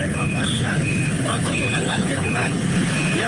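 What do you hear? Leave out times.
Several people talking over one another in a heated street argument, with a large vehicle's engine running underneath.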